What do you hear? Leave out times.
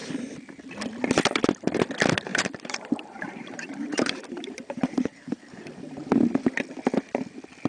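Scuba diver's exhaled air bubbles gurgling and rumbling past an underwater camera, with many irregular clicks and pops.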